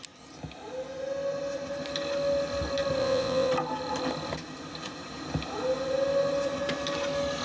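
Two long howls from a wild canid, each held on one pitch and sagging slightly at the end: the first starts about half a second in, the second about five and a half seconds in and runs past the end. The recordist takes it for a coywolf, not a coyote; neighbours call it a wolf. A steady hiss and a few faint clicks lie under the howls.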